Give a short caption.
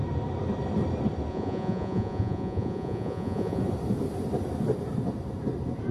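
Korail passenger train cars rolling past along a station platform: a steady rumble of wheels on rails with uneven clatter.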